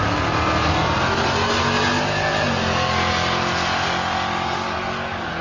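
Drag-racing muscle car launching off the starting line at full throttle. The engine note climbs, drops once about two and a half seconds in at a gear change, and slowly fades as the car runs away down the strip.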